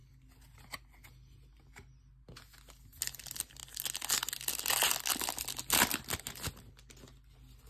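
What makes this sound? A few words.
foil wrapper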